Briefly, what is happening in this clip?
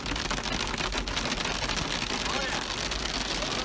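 Heavy rain pelting the roof and windshield of a moving car, heard from inside the cabin: a steady, dense patter over the low rumble of the car and its tyres on the wet road.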